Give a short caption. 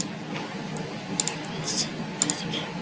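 Computer mouse and keyboard clicks: scattered sharp clicks, several in quick pairs, over a steady low background noise.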